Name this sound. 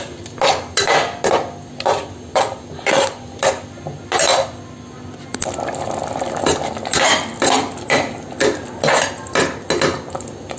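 spoon in pot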